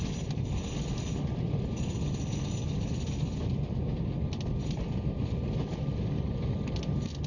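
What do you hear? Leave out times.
Cabin noise of a jet airliner rolling out on the runway after landing: a loud, steady rumble from the engines and wheels, with ground spoilers raised for braking.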